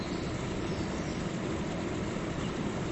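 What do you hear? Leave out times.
Waterfall and river water rushing steadily in an even, unbroken roar.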